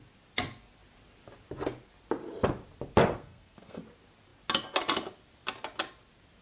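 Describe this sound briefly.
Locking welding clamps and steel jig pieces being handled on a wooden workbench: irregular sharp metallic clicks and clatter.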